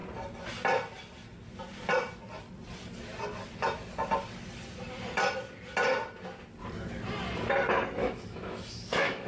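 Cast iron cookware knocking and clanking as it is handled: about ten sharp metallic clanks at uneven intervals, each with a short ring.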